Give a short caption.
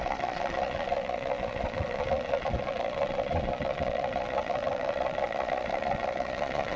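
A small truck's engine running steadily, with people's voices mixed in.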